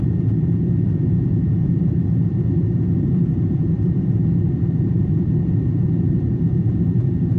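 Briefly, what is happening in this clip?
Boeing 777-300 cabin noise in flight, heard from a window seat: a steady low rumble of the jet engines and airflow, with a thin constant whine running through it.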